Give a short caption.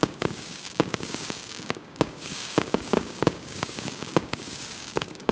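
102-shot 1-inch firework cake firing.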